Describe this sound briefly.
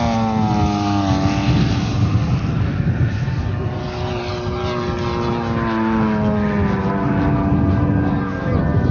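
Engine and propeller of a large radio-controlled model aircraft flying overhead.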